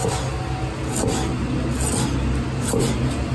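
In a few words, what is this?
knife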